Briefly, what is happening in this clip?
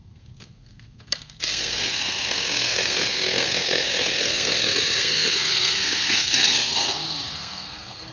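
Cordless electric chainsaw running.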